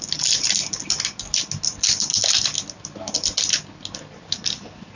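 Small plastic seasoning sachet crinkling and rustling in the fingers as dried herbs are shaken out of it: a run of short crackles that thin out after about four seconds.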